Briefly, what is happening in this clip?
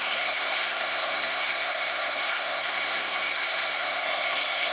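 Handheld embossing heat tool running, a steady hiss of blown air with a motor whine, used to heat stamped card panels.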